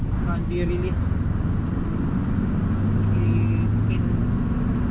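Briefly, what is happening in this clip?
Scania truck's diesel engine running, heard from inside the cab while driving on the highway: a steady low drone with road noise, its lowest pitch shifting a few times as the engine load changes.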